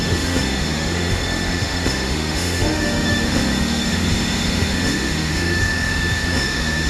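Electric pump motor running on a variable-frequency drive, pumping water out of the tank: a steady hum with a constant high whine.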